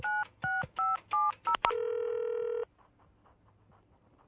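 Telephone keypad tones: a quick run of about six two-tone dialling beeps in two seconds, then a steady tone lasting just under a second, followed by faint regular ticking.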